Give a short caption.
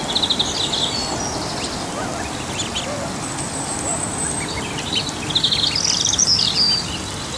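A brood of two-week-old mallard ducklings peeping, many short high calls overlapping almost without pause.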